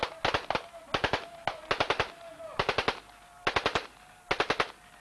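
Rapid sharp cracks in short bursts of three or four, the bursts coming every half second to a second, over a faint steady tone.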